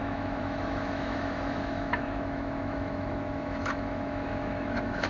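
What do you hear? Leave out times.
Steady drone of running machinery, an engine or motor, with two steady tones over a low hum.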